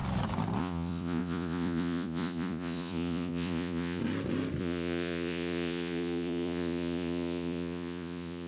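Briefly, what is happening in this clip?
Chevrolet pickup mud racing truck's engine revving hard as it races through the mud, its pitch climbing and dropping over and over.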